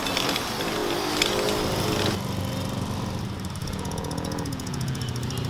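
A small engine running steadily, its tone changing about two seconds in.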